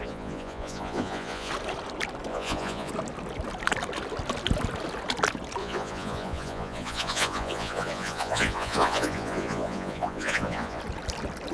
Soundscapes > Nature
Sea waves crashing against rocks. Recorded near water with a Zoom H1 essential.